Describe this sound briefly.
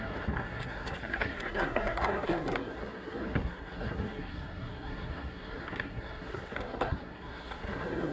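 Mountain bike ridden over a dirt singletrack: knobby tyres rolling and crunching on dirt and loose stones, with the bike clattering and knocking over bumps and wind buffeting the microphone.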